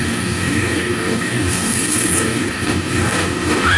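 Stepper motors of a delta 3D printer converted into a CNC flat coil winder, whining in rising and falling pitches as the head moves fast laying copper magnet wire, with two short spells of hiss. Near the end a higher whine rises, holds and drops as the head moves off quickly.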